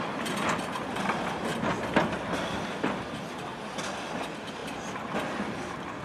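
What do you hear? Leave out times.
Steam locomotive hauling a rake of wooden carriages at walking pace.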